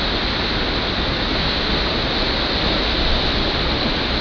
津板路, Nangan Township - sound of the waves
sound of the waves, Birdsong
連江縣, 福建省 (Fujian), Mainland - Taiwan Border